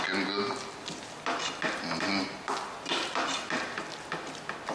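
Wooden spoon stirring curried pigeon peas in a stainless steel pan, scraping through the thick curry with irregular clicks and knocks of the spoon against the pan.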